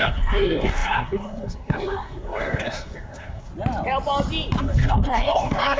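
A basketball bouncing a few times on an asphalt court, amid several people talking and calling out.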